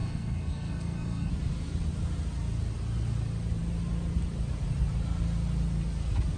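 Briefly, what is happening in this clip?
A steady low hum.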